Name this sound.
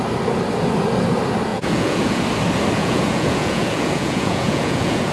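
weir water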